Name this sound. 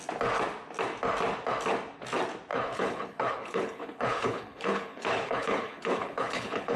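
ratchet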